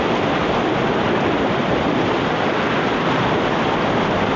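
Shallow river rushing over rocks and riffles, a steady, even rush of water.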